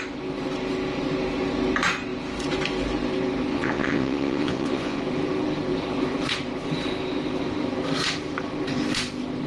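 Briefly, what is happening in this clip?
Kitchen knife knocking on a cutting board and potato chunks clinking into a glass bowl as potatoes are cut up: about nine sharp, irregularly spaced knocks over a steady low hum.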